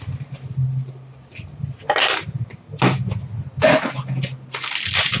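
Trading cards being handled: a few short scrapes as cards slide against one another, then a longer rustle near the end. A faint low hum runs underneath.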